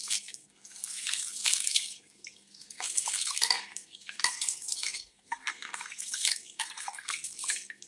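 Water sloshing and swishing in an aluminium pot as a hand rubs and stirs raw rice and roasted cowpeas to wash them. The swishes come in irregular waves, about one every second or two.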